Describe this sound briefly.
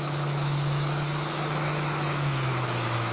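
A 6-inch random orbital air sander runs continuously, sanding a solid surface countertop: a steady hiss with a low hum that shifts up and down in pitch a few times.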